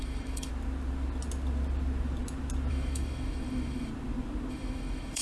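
Computer mouse clicking a few times, faint and irregular, with one sharper click near the end, over a low steady hum.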